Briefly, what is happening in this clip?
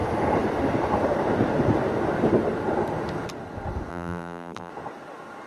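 Electric commuter train passing close by on the tracks below.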